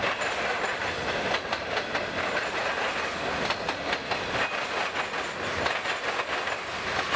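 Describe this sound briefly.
Freight cars of a long train rolling past, steel wheels clattering in a rapid, continuous stream of clicks and bangs as they cross a rail diamond, over steady wheel-on-rail noise.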